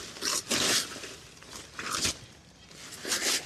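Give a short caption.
Banana plant stalks and leaves being chopped and torn apart with a hand blade: repeated irregular crunching and tearing strokes in clusters, with leaf rustling.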